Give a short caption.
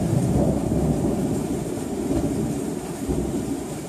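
Thunder rumbling over steady rain.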